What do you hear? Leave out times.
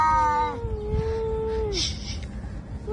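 Cats yowling: two long, drawn-out calls, the first sliding slightly down in pitch.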